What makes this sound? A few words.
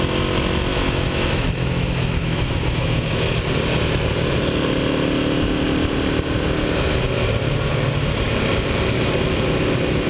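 motorcycle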